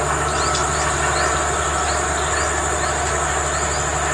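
Steady outdoor background: a constant low hum and a high steady hiss, with short high chirps about twice a second.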